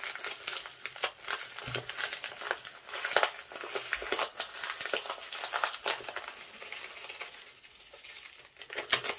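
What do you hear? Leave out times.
Plastic piping bag crinkling as it is squeezed and shaken, pouring sequins and metallic confetti into a glass dish, where they patter and clink. It begins with a few scissor snips and runs as a continuous crackle with occasional heavier knocks.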